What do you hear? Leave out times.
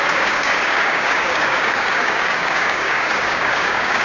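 Large audience applauding, a dense and steady clapping that holds without a break.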